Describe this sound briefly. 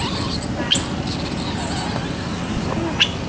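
Infant long-tailed macaque screaming.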